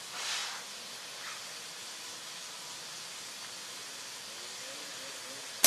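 Flat-band slingshot firing a 6 mm steel ball: one sharp, loud snap of the Snipersling Army Green tapered bands and pouch on release near the end, over a steady outdoor hiss.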